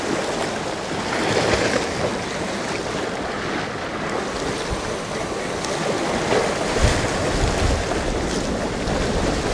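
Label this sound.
sea waves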